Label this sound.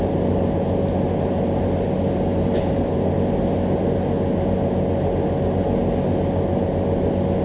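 room tone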